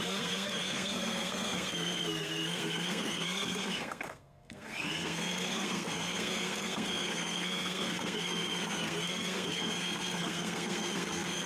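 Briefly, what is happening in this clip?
Small corded electric garden tiller (rotary cultivator) running as its tines dig into turf and hard soil. The high motor whine wavers in pitch as the blades meet resistance.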